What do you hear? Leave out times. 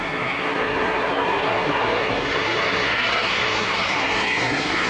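Jet airliner on final approach passing low overhead to land.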